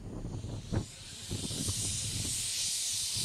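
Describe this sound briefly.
Miniature 15-inch-gauge steam locomotive.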